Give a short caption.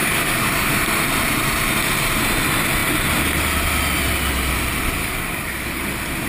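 Wind rushing over a helmet-mounted camera's microphone on a moving motorcycle, over the low running of a 2011 Honda VFR800's V4 engine.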